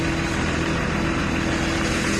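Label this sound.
diesel engine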